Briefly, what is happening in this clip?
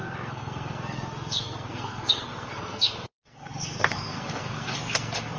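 High-pitched animal chirps, several sharply falling in pitch, over a steady low hum of outdoor ambience.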